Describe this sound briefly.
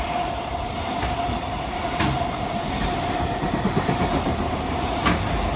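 EF210 electric locomotive hauling a long container freight train through at speed.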